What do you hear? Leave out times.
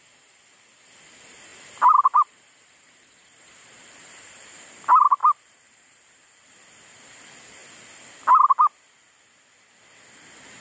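Caged zebra dove (perkutut) lure bird singing.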